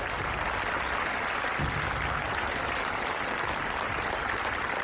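Audience applauding: many hands clapping in a dense, steady patter that breaks out suddenly at the start.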